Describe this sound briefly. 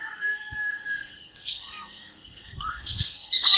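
Goats bleating now and then.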